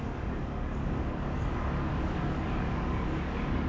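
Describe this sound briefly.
Motor scooter ride.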